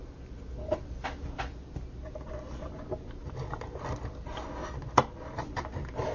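Scattered small clicks, taps and light scratching of hands fitting the pieces of a miniature book nook kit together, with one sharper click about five seconds in.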